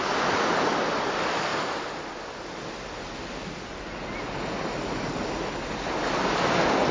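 Sea waves washing onto a shallow beach, a steady surf hiss that swells, eases off in the middle and swells again near the end.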